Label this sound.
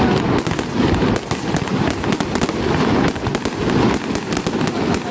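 fireworks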